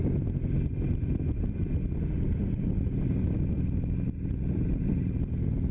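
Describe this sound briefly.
Harley-Davidson Sportster Iron 883's air-cooled V-twin engine running under way on the road.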